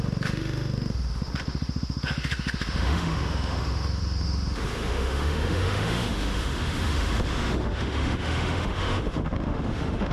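Hero XPulse 200 single-cylinder motorcycle engine running under way, its pitch rising and falling with the throttle, with a few knocks and rattles.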